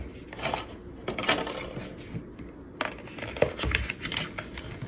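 Packaging being handled and unwrapped: irregular rustling with a few sharp clicks.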